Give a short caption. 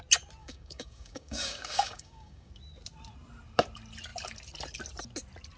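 Water dripping and splashing in a small plastic basin as a newborn baby monkey is washed by hand: scattered drips and small splashes.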